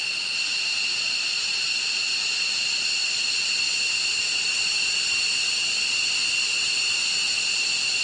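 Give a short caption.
F-15 fighter jet engines idling on the flight line: a steady, unchanging high-pitched whine made of several fixed tones.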